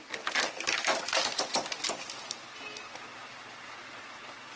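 Crackling and clicking of a thin plastic reflector sheet being lifted off an LED TV's backlight panel. There is a dense run of sharp clicks for about the first two and a half seconds, then it goes quieter.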